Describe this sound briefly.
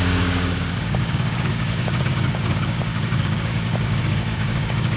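Quad City Challenger 2 ultralight's liquid-cooled engine and propeller on its first ground run.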